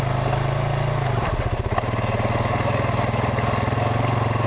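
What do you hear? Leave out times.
Quad (ATV) engine running close to the microphone as the machine crawls over a rough dirt trail. The engine speed rises and falls a few times.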